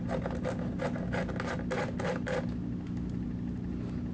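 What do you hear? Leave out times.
A small screwdriver backing out the screws of a Toshiba Satellite S55D laptop's plastic bottom case. It gives irregular sharp clicks and short quick runs of ticking, over a steady low hum.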